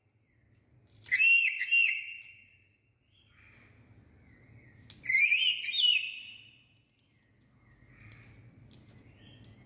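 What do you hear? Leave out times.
Black-capped lory giving loud whistled calls.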